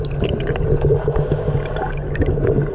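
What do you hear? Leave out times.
Underwater sound picked up by a camera held below the surface while snorkeling: muffled rushing and gurgling water with a steady low drone.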